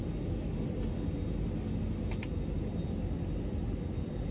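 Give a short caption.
Steady cabin noise of an Airbus A320 airliner: a deep, even rumble of engines and airflow with a faint steady hum, and a couple of faint ticks.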